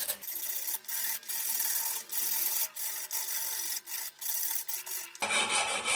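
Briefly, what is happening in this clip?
Hand rasp and files shaping the wooden handle of a knife clamped in a vise.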